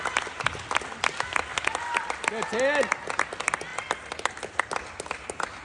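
A crowd applauding, with scattered voices calling out. The clapping thins out and fades over the last couple of seconds.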